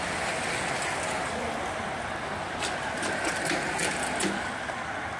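A bicycle race pack riding away: a steady hiss of tyres and wheels that fades toward the end, with a handful of sharp clicks a little past the middle.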